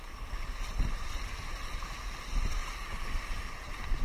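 Rushing whitewater with wind buffeting the microphone: a steady hiss of moving water over a gusty low rumble.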